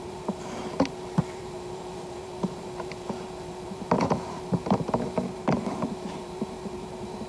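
Light fingertip taps and clicks on an iPad touchscreen, scattered and irregular, with a quicker run of them about halfway through, over a faint steady hum.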